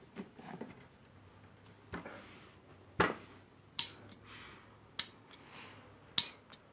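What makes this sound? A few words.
multimeter probes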